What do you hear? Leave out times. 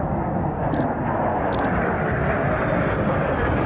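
Two Lockheed Martin F-35 fighter jets passing overhead in formation, their single F135 turbofan engines making steady, loud jet noise that swells slightly as they pass.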